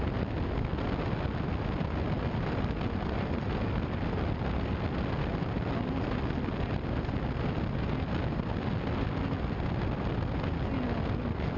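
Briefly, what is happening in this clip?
Steady rush of air over a glider in flight, heard from inside the cockpit.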